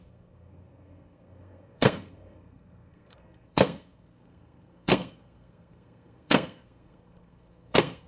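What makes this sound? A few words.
air pistol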